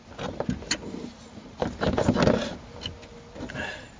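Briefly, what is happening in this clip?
Irregular metal clinks and knocks of hand tools and a puller being handled while the harmonic balancer is worked off the crankshaft of a 2.0 L engine by hand.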